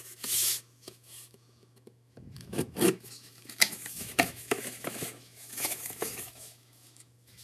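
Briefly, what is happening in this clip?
Cardboard shipping box being opened by hand.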